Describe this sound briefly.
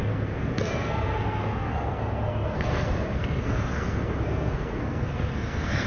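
Ice hockey play on a rink: skates scraping the ice, with a few knocks of sticks and puck over a steady low hum.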